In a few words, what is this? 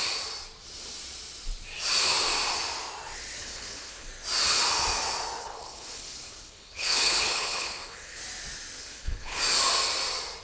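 breathing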